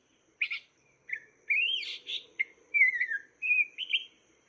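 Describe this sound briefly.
Black-throated laughingthrush (poksay mandarin) singing: long runs of quick, clear whistled notes that swoop up and down, broken by brief pauses between phrases.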